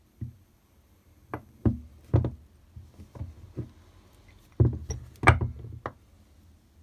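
A small restored clamp-on metal vise being handled, turned over and set down on a bench top, giving a series of irregular knocks and clunks. The loudest come about five seconds in.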